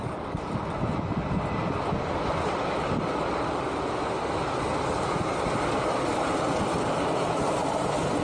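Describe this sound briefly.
Steamrail's K-class steam locomotive K183 running with a train of carriages, its sound growing louder as it approaches.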